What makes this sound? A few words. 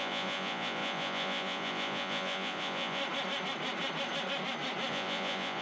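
diesel engine starter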